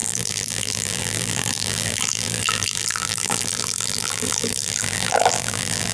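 Milk poured from a bowl into a plastic blender jar over broken biscuits: a faint, uneven trickling and splashing. A couple of light knocks come near the end.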